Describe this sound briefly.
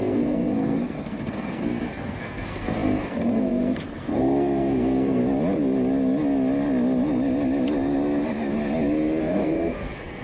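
Off-road dirt bike engine under load, its revs rising and falling with the throttle in short bursts.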